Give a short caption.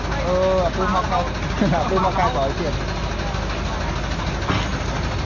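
Truck engine idling steadily, under people talking.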